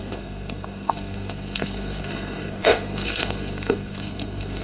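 A Milwaukee M18 FID2 impact driver's plastic front cover being pressed by hand onto its greased metal gear housing: small rubbing and rustling with a few sharp clicks of plastic and metal seating, the loudest about three seconds in.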